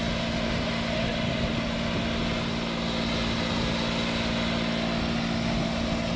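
New Holland 3630 TX Plus tractor's three-cylinder diesel engine running hard at a steady pitch as its four-wheel-drive wheels spin and dig into loose sand.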